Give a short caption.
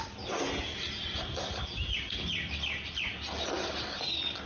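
Close-miked eating sounds: wet chewing, lip smacks and the squish of rice and gravy being mixed and scooped by hand, many short sharp clicks in an uneven run.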